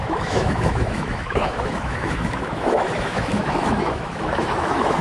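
Wind buffeting the microphone over calm sea water washing against the rocks, with one brief louder sound about three seconds in.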